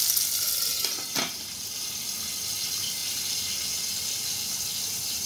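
Garlic frying in olive oil in a pan, a steady sizzle. About a second in, the glass lid clinks back onto the pan and the sizzle goes quieter.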